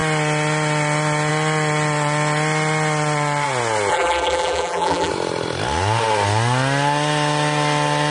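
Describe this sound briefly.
Stihl chainsaw revving up and held at full throttle, cutting into a tree trunk with a steady engine note.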